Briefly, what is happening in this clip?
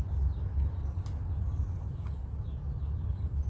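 Outdoor ambience: faint, rapid bird chirps over a steady low rumble and a thin, constant high-pitched whine.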